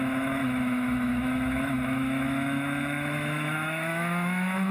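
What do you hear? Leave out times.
Yamaha YZ85 two-stroke single-cylinder engine in a Honda RS125 race bike, revving up hard through the gears with a sharp drop in pitch at each upshift.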